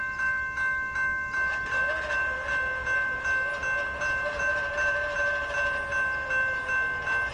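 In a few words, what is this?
crossing bell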